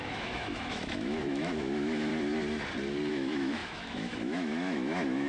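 Off-road motorcycle engine revving up and down under the rider's throttle, held high for stretches and then rapidly rising and falling, with scattered short knocks.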